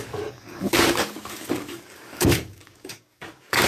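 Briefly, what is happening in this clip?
Claw hammer striking and breaking out thin wood paneling from a camper wall: several sharp blows, with cracking and splintering of the wall board between them.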